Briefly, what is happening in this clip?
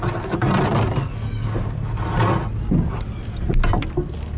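An empty clear plastic bottle crackling and scraping on sand as a thin rod is jabbed into it and it is lifted off the ground, with a few sharp clicks of the rod against the plastic.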